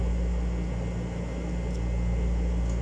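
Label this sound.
machine hum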